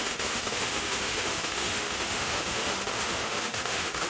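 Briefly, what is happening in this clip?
A long hanging string of firecrackers going off in a continuous, rapid crackle of bangs.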